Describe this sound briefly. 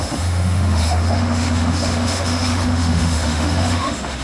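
Komatsu D51PX crawler bulldozer's diesel engine working hard and steady, easing off briefly a few times, with high metallic squeaks throughout.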